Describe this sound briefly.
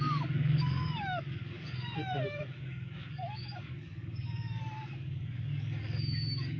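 A puppy growling low and without a break while it is held down, with small birds chirping over it.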